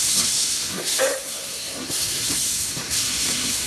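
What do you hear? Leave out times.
Steam locomotive hissing steadily as steam blows off.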